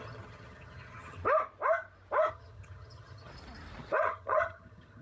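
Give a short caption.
A dog barking.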